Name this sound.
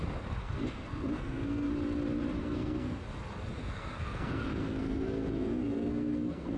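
dirt bike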